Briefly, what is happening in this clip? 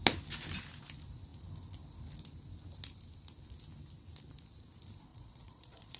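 Open fire of dry twigs and branches crackling, with sharp pops at irregular intervals over a low steady rumble.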